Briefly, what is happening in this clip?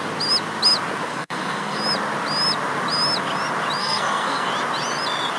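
High, thin bird chirps.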